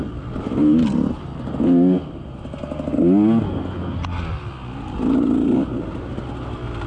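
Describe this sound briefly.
KTM 150 XC-W two-stroke single-cylinder enduro engine under changing throttle.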